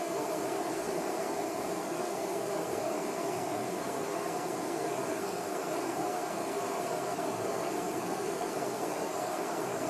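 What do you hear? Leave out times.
Steady, even whooshing fan noise from an induction hob with a built-in downdraft extractor while a pot of water heats on it.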